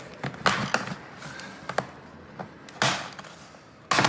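Plastic retaining clips of a Lenovo IdeaPad Flex 3i Chromebook's bottom cover snapping loose as the cover is pried off: about five sharp clicks at uneven intervals, the loudest near the end.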